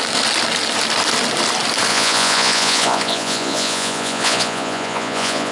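Thin plastic carrier bags and bread wrappers rustling and crinkling as they are handled and opened, with one sharp click about three-quarters through.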